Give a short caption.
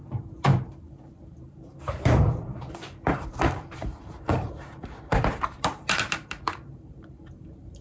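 Plastic food container with a snap-on lid handled on a kitchen countertop, its lid pried off and set down.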